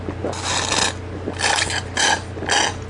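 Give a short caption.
Sucking a drink through a straw from a small carton.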